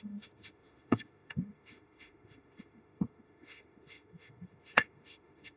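Sponge with ink dabbed and rubbed along the edges of a cardstock card to distress them: a quick run of soft, brushy scuffs, with a few sharper clicks among them, the loudest a little past four and a half seconds in.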